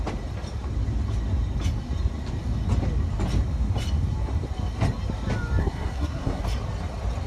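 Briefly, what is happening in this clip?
Narrow gauge railway carriage rolling slowly, heard from on board: a steady low rumble of the wheels and running gear, with frequent sharp clicks and knocks as the wheels pass over the rail joints.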